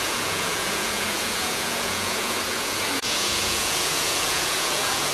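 Steady rushing air noise, even and unbroken apart from a brief dropout about two and a half seconds in.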